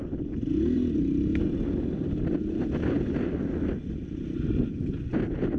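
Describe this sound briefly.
Motorcycle engine running steadily while riding along a rough dirt road.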